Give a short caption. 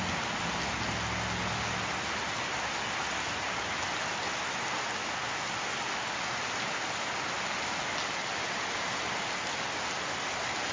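Steady rain falling, an even dense hiss.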